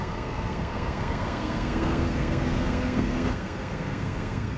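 BMW F750GS parallel-twin engine running under way on a gravel forest road, mixed with a steady rush of wind and tyre noise from the loose gravel. A faint engine tone comes up about one and a half seconds in and fades after about three and a half seconds.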